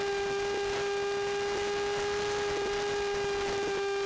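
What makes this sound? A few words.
model aircraft motor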